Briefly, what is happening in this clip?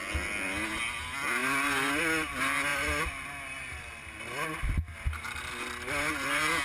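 Dirt bike engine revving up and dropping back again and again as it is ridden around a motocross track, with wind rushing over the helmet-mounted microphone.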